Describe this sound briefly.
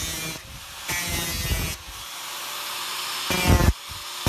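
Electric angle grinder with a 50-grit disc running and grinding the steel edge of an axe bit, a steady motor whine with a grinding hiss. The grinding comes and goes as the disc is passed along the edge.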